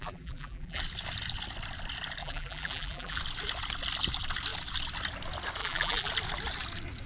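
Water trickling and splashing for several seconds, over a low steady rumble, with a few sharp clicks.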